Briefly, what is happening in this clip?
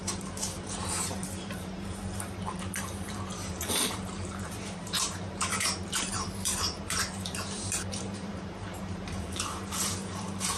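Eating sounds: scattered small clicks and scrapes of a fork against a rice bowl and plate, with chewing, over a steady low electrical hum.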